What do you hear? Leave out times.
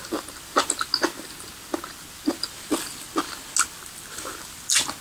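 Close-mouthed chewing of soft termite-mushroom curry and sticky rice.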